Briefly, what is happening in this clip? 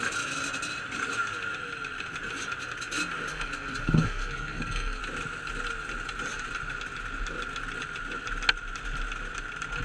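A crowd of dirt bikes and quads, mostly two-stroke Yamaha YZ125s, running close by.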